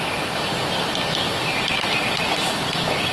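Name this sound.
bird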